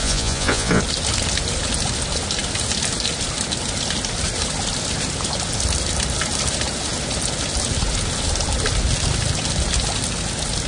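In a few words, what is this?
cleaver chopping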